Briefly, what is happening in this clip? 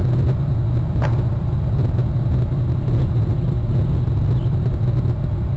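A loud, steady low rumble.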